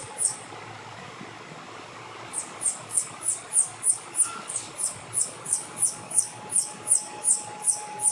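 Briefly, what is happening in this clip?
Newly hatched chicks peeping.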